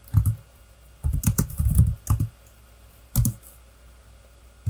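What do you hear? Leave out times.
Keystrokes on a computer keyboard, typed in short irregular clusters of clicks with pauses between.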